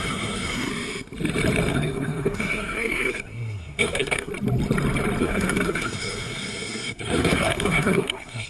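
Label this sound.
bubbles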